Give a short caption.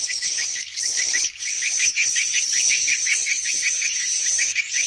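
Swiftlet roosting lure recording ('suara inap'): a dense run of rapid chirps and twitters over a steady high trill, played back continuously.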